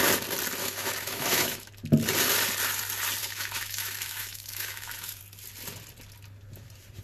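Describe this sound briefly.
Clear plastic sponge wrappers crinkling and rustling almost without a break as gloved hands open them and pull out the foam sponges, with a few brief pauses.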